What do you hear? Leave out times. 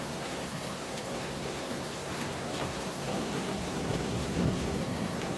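Steady rain: a continuous hiss, dotted throughout with the patter of individual drops.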